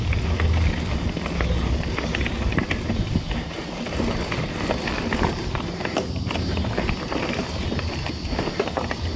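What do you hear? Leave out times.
Diamondback Atroz 3 mountain bike riding down a rocky dirt trail: tyres rumbling over dirt, rocks and roots, with frequent sharp clicks and rattles from the bike as it jolts over the rough ground.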